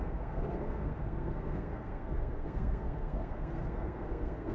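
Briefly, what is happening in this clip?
Keisei AE100 series electric train running, heard from inside the passenger cabin: a steady low running noise of wheels on rail with frequent clicks.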